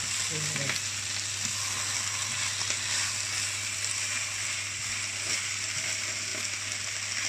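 Sliced potatoes, ham and onions frying in oil in an enamel frying pan, stirred with a spatula: a steady sizzling hiss with a few light clicks of the spatula against the pan, over a low steady hum.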